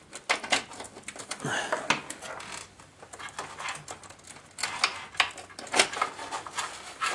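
Corsair HX750W power supply cables and their plastic connectors rustling and knocking against the PC case as they are pushed through its cable cutouts: irregular light clicks and taps.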